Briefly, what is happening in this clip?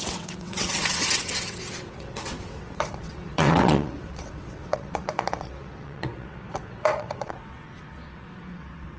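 Plastic mailing satchel and bags crinkling and tearing as they are opened and handled, in irregular bursts. A few knocks come from items being put down.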